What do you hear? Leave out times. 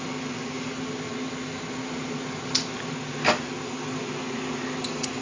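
Jägermeister tap machine's cooling unit running with a steady hum while it chills the loaded bottles.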